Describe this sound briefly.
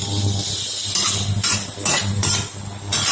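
Metal spatula stirring and scraping stir-fried celtuce and egg in a stainless steel wok.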